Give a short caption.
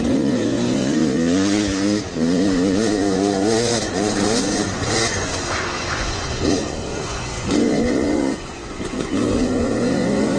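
Yamaha YZ250X single-cylinder two-stroke dirt bike engine revving up and down over and over as the bike is ridden along a dirt trail, heard from the rider's seat.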